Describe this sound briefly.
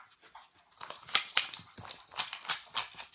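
A Chihuahua eating from a wooden puzzle feeder: bouts of rapid clicking and crunching as it noses and paws at the wooden pieces and chews its food, with quieter pauses between the bouts.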